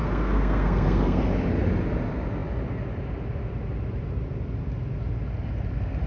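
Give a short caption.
Motor vehicle engines.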